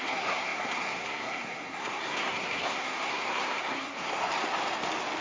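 Steady background noise of a busy shopping area: an even hiss with a constant high-pitched whine running through it, and faint scattered ticks.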